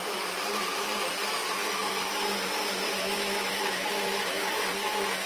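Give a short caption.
Nutribullet blender motor running steadily, pureeing boiled carrots with water into a smooth liquid.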